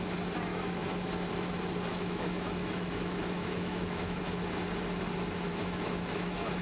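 Boeing 737-500's CFM56 jet engines running at taxi power, heard inside the passenger cabin: a steady drone with a constant low hum.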